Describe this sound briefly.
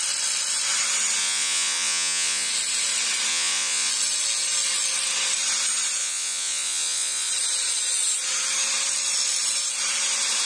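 Small electric angle grinder with a cutting disc running and cutting into a metal piece: a steady high-pitched grinding hiss over the motor's whine, which wavers slightly as the disc bites.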